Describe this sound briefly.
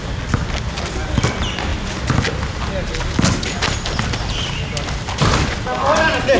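Basketball bouncing now and then on an outdoor concrete court.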